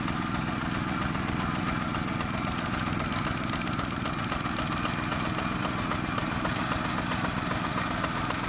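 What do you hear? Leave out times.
Single-cylinder diesel engines of two-wheel hand tractors running steadily under load while ploughing wet paddy mud.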